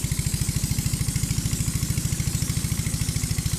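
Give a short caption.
Small riverboat's engine running steadily under way, with a fast, even chugging beat.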